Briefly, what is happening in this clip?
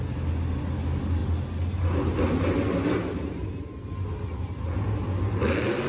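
Monster truck's supercharged V8 engine running loud.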